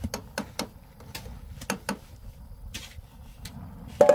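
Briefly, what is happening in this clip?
Irregular knocks and clinks of tools and objects being handled.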